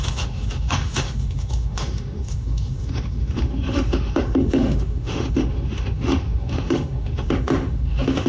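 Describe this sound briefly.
Humidifier freezer frost being bitten and chewed close to the microphone.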